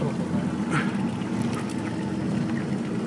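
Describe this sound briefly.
Boat engine idling with a steady low hum, with water lapping and trickling against the hull.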